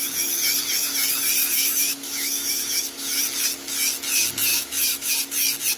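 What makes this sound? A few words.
nail drill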